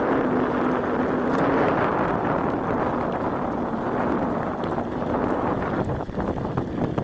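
Wind buffeting the microphone of a camera on a moving mountain bike, over the rumble of tyres on a gravel track, with many short rattles and knocks from bumps.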